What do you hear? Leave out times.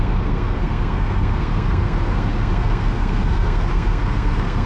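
Diesel engine of a Grove mobile crane running steadily under load while it holds a suspended chiller of about 125,000 lb.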